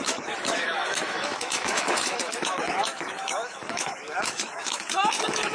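Paintball markers firing in scattered, irregular pops, mixed with indistinct voices calling out across the field.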